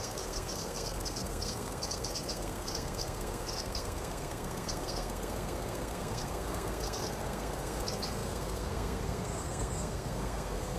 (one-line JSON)
{"title": "Robertstown, Co. Meath, Ireland - AMT - delicate insects and wind", "date": "2014-07-25 15:00:00", "description": "hot afternoon, windy, in tree alley in between fields, insect + birds + swallows + distant dogs + wind. equip.: SD722 + Rode NT4.", "latitude": "53.82", "longitude": "-6.82", "altitude": "107", "timezone": "Europe/Dublin"}